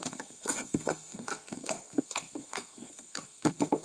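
Homemade borax slime clicking and popping as a hand presses and squeezes a thick clump of it: a string of sharp pops, about two or three a second, irregularly spaced. Worked in a thick clump rather than a thin layer, the slime gives off more of these pops.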